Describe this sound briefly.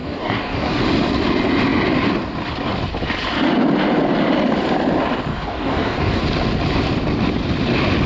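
Snowboard riding down groomed snow: the board's edge scraping over the snow.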